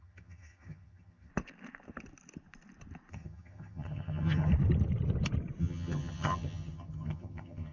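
Muffled underwater sound heard through an action camera's waterproof housing: faint scattered clicks and taps, then about four seconds in a loud low rumble of moving water swells up and fades out over about three seconds.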